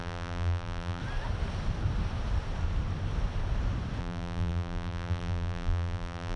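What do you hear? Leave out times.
Surf and choppy inlet water rushing steadily, with wind buffeting the microphone.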